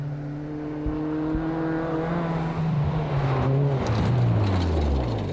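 Hatchback rally car's engine at high revs on a gravel stage, holding a steady pitch as it approaches, then falling steeply in pitch as the car sweeps past, loudest as it goes by.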